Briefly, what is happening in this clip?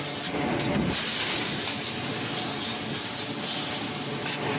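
Hot-forging press shop floor: a steady, loud mechanical din of the press and its surroundings as red-hot stock is worked in the dies, with a few louder knocks along the way.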